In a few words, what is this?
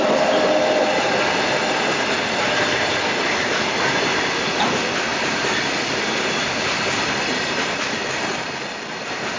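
freight train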